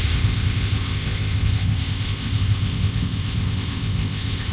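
Lego Mindstorms NXT servo motor running steadily, driving a stirrer round in a coffee mug, heard as a thin mechanical hiss over a low steady rumble.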